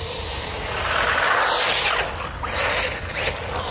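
Haiboxing 2997A brushless RC car running on 2S, driving past on asphalt: its motor and tyres swell to a peak about one and a half seconds in, then fall away with a couple of smaller bursts.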